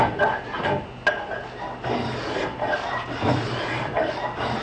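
Spokeshave shaving a wooden axe handle clamped in a vise: repeated scraping push strokes as the handle is thinned down, with a sharp click a little over a second in.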